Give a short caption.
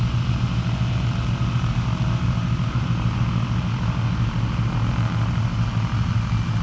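Douglas C-47 Skytrain's two Pratt & Whitney R-1830 radial engines running at low taxi power with propellers turning: a steady low drone that grows gradually louder as the aircraft taxis closer.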